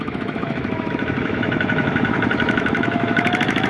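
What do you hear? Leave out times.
Kubota ZT120 single-cylinder diesel engine of a two-wheel tractor running under load, pulling a trailer of rice sacks, with a steady rapid knocking beat.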